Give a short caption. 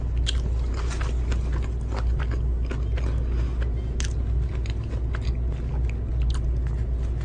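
Close-miked chewing and biting of a hamburger: many small wet mouth clicks, over a steady low hum.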